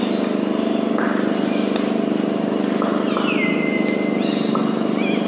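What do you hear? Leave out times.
Outdoor ambience.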